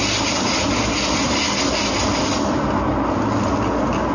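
Stiff tire brush scrubbing the rubber sidewall of an off-road tire in quick back-and-forth strokes, working acid prep cleaner into it to strip old silicone dressing. The strokes ease off about two and a half seconds in.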